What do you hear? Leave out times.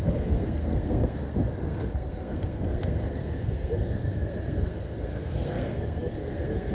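Steady engine and road rumble from inside a moving vehicle.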